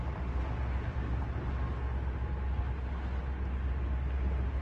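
Steady hiss and low rumble of highway traffic passing over the overpass.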